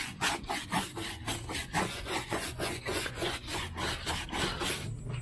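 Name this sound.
scrub brush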